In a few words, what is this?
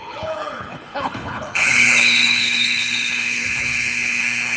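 buzzer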